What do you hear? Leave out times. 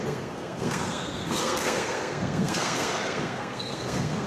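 Squash ball impacts: the ball struck by rackets and thudding off the court walls again and again.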